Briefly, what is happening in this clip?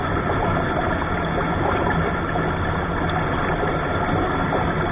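Steady rush of a shallow rocky stream running over boulders.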